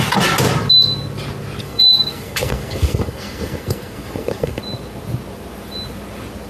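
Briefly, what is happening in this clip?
A metal grilling plate and air fryer basket clattering as they go into a GoWISE USA air fryer.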